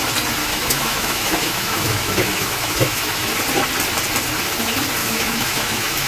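Chicken pieces frying in oil in a wok: a steady sizzle with a few small pops.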